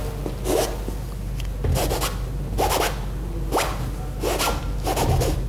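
A brush loaded with oil paint rasping across stretched canvas in short strokes, about six of them, each a brief scrape.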